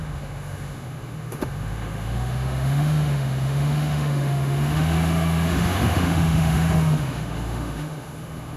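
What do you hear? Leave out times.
Lifted Jeep Cherokee XJ's engine revving in short rising-and-falling bursts as it crawls over rock ledges.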